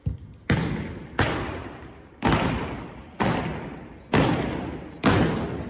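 A drill team's heel stomps struck in unison on a wooden gym floor: about seven sharp strikes, roughly one a second, each ringing off in the hall's echo.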